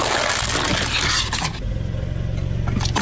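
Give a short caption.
A vehicle's tyres rolling over and crushing crunchy objects, with a low engine running underneath.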